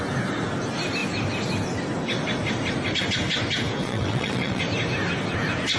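Small songbird chirping in quick runs of about five short high notes, twice, over a steady rushing background noise.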